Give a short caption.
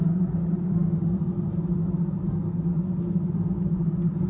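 A steady low hum runs throughout while seasonings are put into a stainless steel pot of hot water on the stove.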